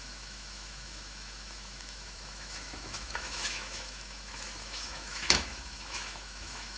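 Lamb pieces sizzling in freshly added hot oil in a stainless steel pan, a steady hiss at first. They are then stirred with a silicone spatula, scraping the pan, with one sharp knock of the spatula against the pan about three-quarters of the way through.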